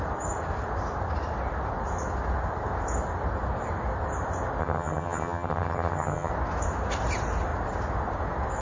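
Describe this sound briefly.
Small songbirds chirping faintly, short high notes scattered all through, over a steady low outdoor rumble.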